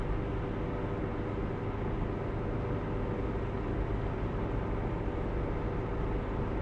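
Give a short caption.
A car driving steadily on a motorway: continuous, even road and engine noise with a steady low hum.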